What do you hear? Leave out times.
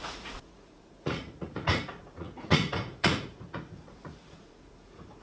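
A wooden pantry pull-out unit is set onto a Fulterer FR777.A heavy-duty pantry slide. First comes a smooth sliding hiss as the runner is drawn out.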